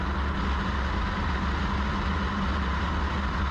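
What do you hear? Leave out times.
Single-engine high-wing light airplane in cruise flight: a steady engine and propeller drone that never changes, with a constant rush of airflow, heard from a camera mounted outside the fuselage.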